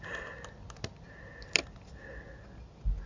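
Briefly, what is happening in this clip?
Small steel pick scratching and digging old resin out of a turquoise chip inlay.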